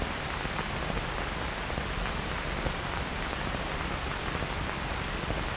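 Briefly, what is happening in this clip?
Steady hiss and faint crackle of an old film soundtrack, with a few soft clicks.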